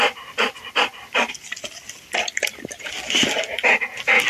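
Large dog panting with its mouth open, quick even breaths about two to three a second, with one sharp click about halfway through.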